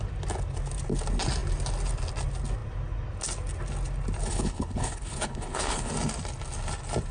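Light clinks and clicks of a fine silver necklace chain being worked loose by hand from tangled links, with one sharper click about three seconds in.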